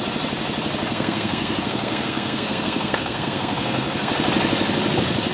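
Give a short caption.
Sawmill band saw running and ripping a waru (sea hibiscus) log lengthwise: a steady, loud mechanical drone with the hiss of the blade in the wood, swelling a few times as the cut goes on.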